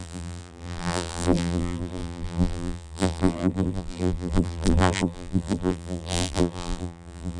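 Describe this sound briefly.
Hands and a plastic trim tool prying and scraping at the factory Harman Kardon mid-range speaker in a car's rear parcel shelf, with irregular clicks, knocks and rustling close to the microphone.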